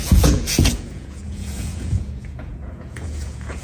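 Metal rigging hardware (shackles and carabiners) being handled and clinked together as a D-ring is set up in a break-test rig: a few short knocks in the first second, then only a low steady hum.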